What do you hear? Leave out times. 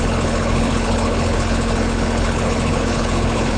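Kioti compact tractor's diesel engine running steadily with its front loader raised under load.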